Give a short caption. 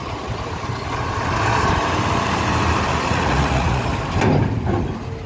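Heavy trucks' engines running at low speed as they cross onto a ferry pontoon.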